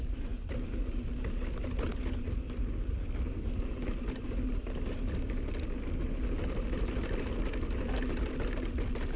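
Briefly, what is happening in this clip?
Mountain bike riding down a rough dirt singletrack, heard from a camera on the rider: a steady rush of wind on the microphone with tyre noise and a constant fine rattle and clatter of the bike over the trail, over a steady low hum.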